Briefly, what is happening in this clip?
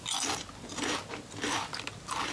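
Crunching and chewing on a crisp seasoned dried-fish wafer snack.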